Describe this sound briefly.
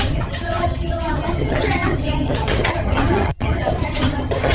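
Classroom chatter: many children talking at once, with scattered light clicks.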